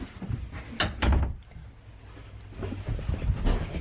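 A sharp knock about a second in, followed at once by a low thud, then faint low rumbling.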